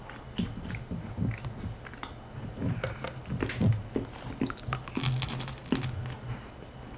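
Biting and chewing hard gingerbread from a gingerbread house, close up: small crunches and clicks throughout, with a longer, louder crackling crunch about five seconds in.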